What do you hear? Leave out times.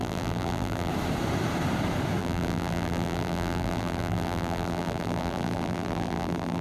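Sea surf washing onto a beach: a steady rush of waves breaking along the shore.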